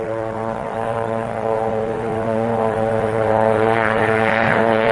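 Low-flying helicopter approaching, a steady drone of several tones growing gradually louder. The owner takes it for a mosquito-spraying helicopter.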